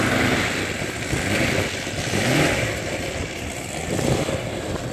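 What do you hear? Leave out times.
Seidel 250-7 B radial engine of a large RC biplane running on the ground.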